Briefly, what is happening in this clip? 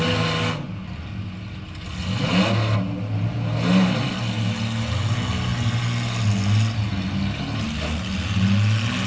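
Demolition derby car engines running, heard from inside a stripped-out derby car: a steady idle with the engine note rising and falling several times as engines are revved.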